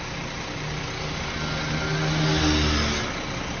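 A motor vehicle on the road passes by over a steady low engine hum, growing loudest about halfway through and then fading.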